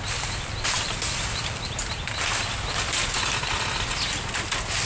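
Dry bamboo twigs and leaves rustling and crackling as a person pushes through a bamboo thicket: faint, irregular clicks and snaps.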